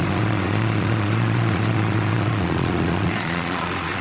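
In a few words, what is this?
wood chipper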